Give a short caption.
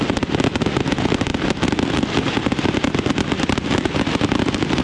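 Daytime fireworks display: a loud, unbroken barrage of rapid pops and crackles from fireworks launched from the ground, over a steady low rumble.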